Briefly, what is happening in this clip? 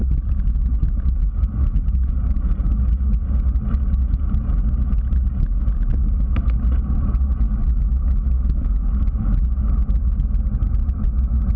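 Steady low rumble of wind buffeting and tyre noise on a bicycle-mounted GoPro as the bike rolls along an asphalt path, with a few faint clicks.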